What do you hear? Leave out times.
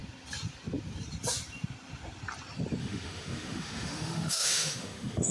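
Mack garbage truck's engine running as the truck pulls away down the street.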